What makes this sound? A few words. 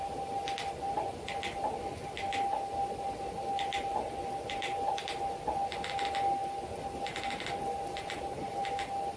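button clicks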